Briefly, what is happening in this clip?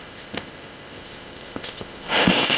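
A puppy chewing and tugging at a slipper: several short bursts of rustling and scraping.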